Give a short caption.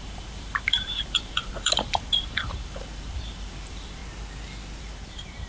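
Light clinks and taps of utensils against dishes: a quick run of them.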